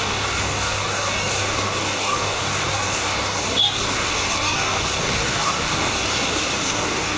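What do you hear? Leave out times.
Electric pedestal fan running with a steady hum and airy rush.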